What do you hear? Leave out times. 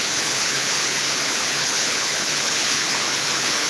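Waterfall: a steady, unbroken rush of water pouring down a rock face and splashing into a pool below.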